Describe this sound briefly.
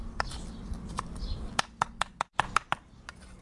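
Cleaver chopping blanched phak kan chong stems on a round wooden chopping block.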